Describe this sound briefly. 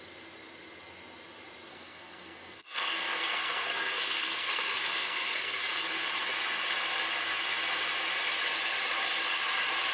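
Cumin seeds sizzling in hot oil in a metal cooking pot, a steady frying hiss.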